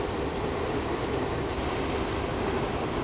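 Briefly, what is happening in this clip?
Large container ship passing close by, its engine and machinery giving a steady low drone with no change in pace.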